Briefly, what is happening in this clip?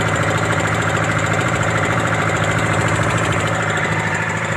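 Turbocharged Detroit Diesel two-stroke engine running at a steady speed, a loud, even drone with no change in pitch.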